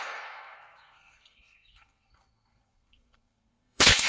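Stevens 87A .22 rimfire semi-automatic rifle shooting: the echo of a shot fades out over the first second, a few faint ticks follow, and a second sharp shot cracks about four seconds in, its echo trailing off.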